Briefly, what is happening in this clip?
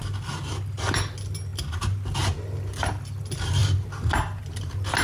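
Kitchen knife peeling the rind off a pumpkin on a wooden cutting board.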